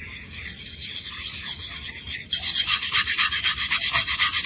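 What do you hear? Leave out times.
Stiff plastic-bristled brush scrubbing a rusty metal model car body coated in white powder, a scratchy back-and-forth rubbing.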